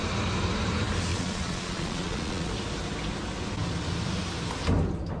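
Water running from a grooming tub's hose sprayer, a steady hiss as the water is warmed up for a dog's bath. There is a knock about four and a half seconds in, after which the flow dies away.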